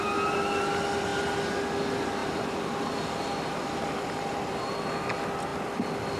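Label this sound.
siren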